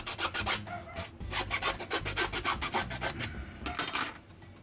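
Quick back-and-forth rasping strokes of a hand tool working a short metal sink drain tailpiece, about five strokes a second, in two runs with a short pause between and a couple of last strokes near the end.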